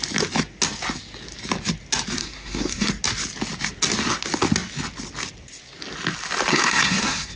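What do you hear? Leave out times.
Hands kneading and squeezing a large lump of slime mixed with shaving foam, making a dense, irregular sticky crackling and squishing.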